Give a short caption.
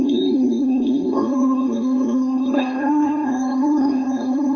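Crystal singing bowls sounding long, steady, pure tones.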